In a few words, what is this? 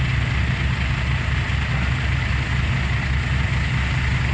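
diesel engine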